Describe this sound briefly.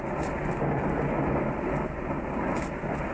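Gas grill searing a tri-tip roast: a steady low rushing of the burner flames and meat over the grates.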